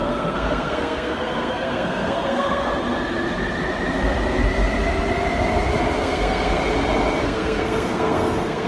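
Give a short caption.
Taipei Metro C321 train departing from the platform and accelerating away.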